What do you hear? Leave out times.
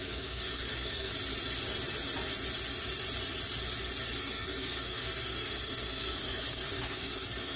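Lampworking bench torch burning with a steady hiss.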